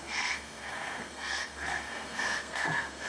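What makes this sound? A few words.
baby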